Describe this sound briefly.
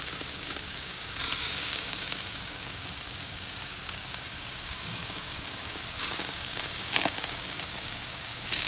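Coconut-marinated beef sizzling on grill grates: a steady hiss with a few sharp pops and crackles scattered through it.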